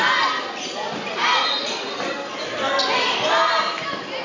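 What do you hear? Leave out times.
A basketball being dribbled and bounced on a hardwood gym floor during a game, with players' and spectators' voices echoing in the large gym.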